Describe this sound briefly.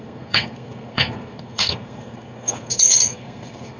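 Edge of a stone Clovis point preform being worked with a hand-held abrading stone and antler.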